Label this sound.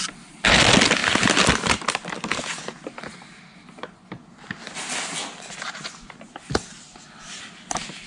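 plastic bag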